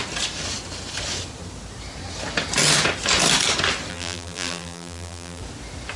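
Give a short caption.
Magazine paper being handled, creased and torn along the edge of a plastic card held as a straightedge: a series of short rustling and ripping strokes with pauses between.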